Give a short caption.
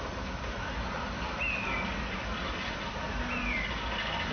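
Background murmur of visitors' voices in a hall.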